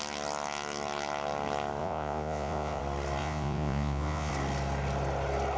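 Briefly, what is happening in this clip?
North American T-6 (Navy SNJ) trainer taking off at full power: its Pratt & Whitney R-1340 nine-cylinder radial engine and propeller running loud.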